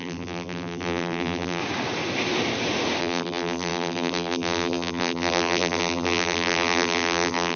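Steady rush of wind buffeting the microphone, mixed with breaking surf.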